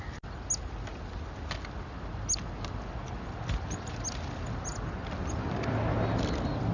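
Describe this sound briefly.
Chickadees giving short, high chip calls scattered through, with light clicks among them.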